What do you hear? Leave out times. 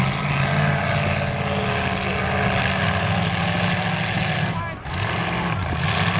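Several demolition derby cars' engines running and revving hard at once, the engine notes rising and falling.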